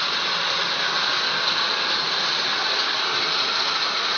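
Heavy rain falling during a thunderstorm, a steady even hiss.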